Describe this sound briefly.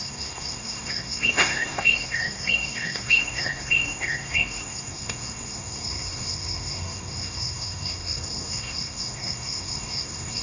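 Steady high-pitched chorus of insects, one of them pulsing rapidly.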